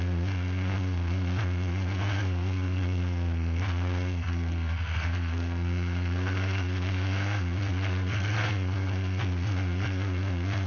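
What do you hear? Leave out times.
Micro sprint car engine heard from the cockpit, running steadily at part throttle.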